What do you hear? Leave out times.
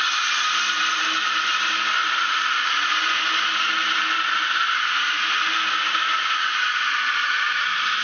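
BMW 3 Series drifting: its tyres give one long, unbroken squeal as the car slides sideways, with the engine running underneath, its pitch rising and falling as the throttle is worked.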